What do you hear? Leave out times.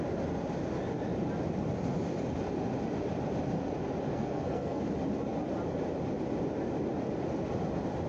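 Vintage New York City subway train running at speed, heard from inside the car: a steady, unbroken rumble of wheels on rail and the rattling car.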